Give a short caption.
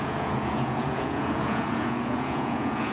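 Several BriSCA F1 stock cars racing past, their V8 engines running hard in a continuous loud din, with the pitch rising again and again as cars accelerate.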